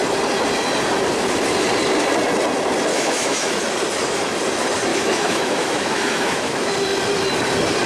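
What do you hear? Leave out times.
Freight train cars rolling past close by: a steady, loud noise of steel wheels on the rails, with faint high-pitched wheel squeal.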